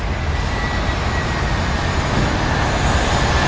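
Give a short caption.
Jet engines of a Boeing 737-300 (CFM56-3 turbofans) at taxi power: a steady rumble with a faint high whine that slowly drops in pitch, growing gradually louder.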